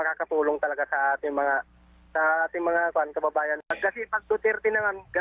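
Speech: a person talking, with a short pause about two seconds in.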